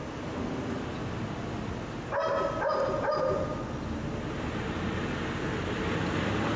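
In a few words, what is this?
dog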